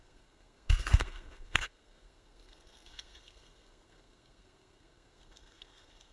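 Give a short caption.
A hooked bass splashing and thrashing at the water's surface on a topwater lure.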